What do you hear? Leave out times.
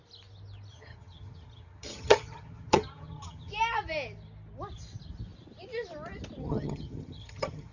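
Wiffle ball impact.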